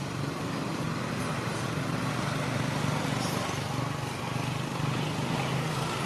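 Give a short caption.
Steady low engine-like rumble under a wash of outdoor background noise, like road traffic running nearby.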